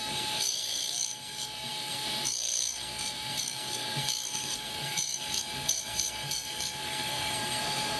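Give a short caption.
Cutter grinder spindle whining steadily while a diamond wheel grinds a tool bit.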